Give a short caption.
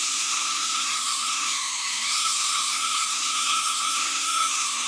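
Tiny whoop micro quadcopter's motors and propellers whining steadily.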